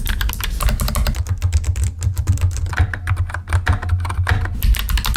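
Fast, continuous typing on a Keychron K3 V1 low-profile mechanical keyboard with clicky blue switches: a dense, uneven stream of sharp key clicks.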